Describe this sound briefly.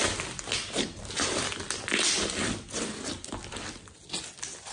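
Hands squeezing, folding and stretching a large lump of clay slime.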